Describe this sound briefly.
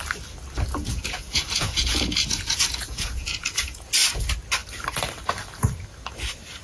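A cat eating dry kibble from a wooden tray: quiet, irregular crunching and chewing of the hard pellets.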